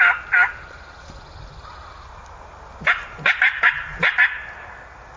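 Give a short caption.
Turkey yelping.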